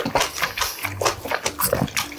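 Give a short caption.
Close-miked eating.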